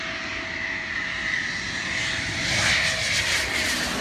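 Eurofighter Typhoon's twin Eurojet EJ200 turbofans whining as the jet comes in low on landing approach with its gear down. The sound swells about three seconds in as it passes overhead, and the whine then drops in pitch.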